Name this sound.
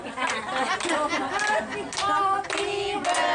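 group singing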